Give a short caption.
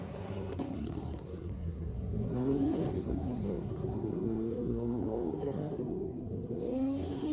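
Supercars accelerating past one after another, their engines revving up through the gears in repeated rising sweeps that drop at each shift, over a steady low engine rumble that runs throughout.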